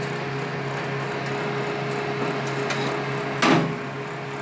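Steady low hum with a single sharp clunk about three and a half seconds in, from handling the open convection microwave oven as a muffin tray goes in.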